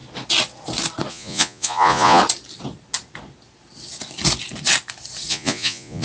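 Soft handling noises of a trading card being slid into a rigid plastic toploader: scattered light scrapes, clicks and rustles of plastic and gloved fingers, the loudest about two seconds in.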